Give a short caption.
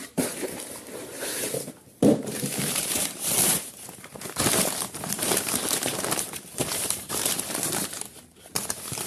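Packing paper crumpling and rustling as it is pulled out of a parts box.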